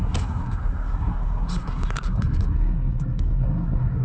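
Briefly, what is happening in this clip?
Cabin sound of a Mk4 VW Golf GTI's turbocharged 1.8-litre four-cylinder engine and exhaust while driving. It holds a steady cruise.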